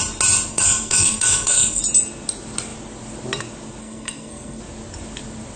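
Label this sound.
metal knocking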